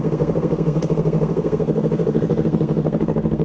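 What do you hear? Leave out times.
Yamaha R3's parallel-twin engine idling steadily through an SC Project exhaust canister, at an even pitch with no revs.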